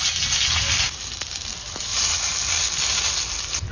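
Banana-leaf-wrapped fish parcels sizzling as they are laid on a hot pan, in two loud spells: one at the start, and a second from about two seconds in that stops shortly before the end.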